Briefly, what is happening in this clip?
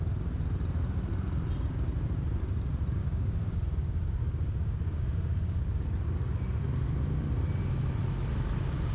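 Road traffic on a highway: a steady low rumble of engine and road noise from moving vehicles.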